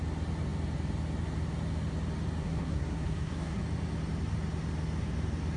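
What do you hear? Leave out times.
Van's RV-6A light aircraft's single piston engine and propeller running steadily in flight, heard from inside the cockpit as an even low hum that does not change.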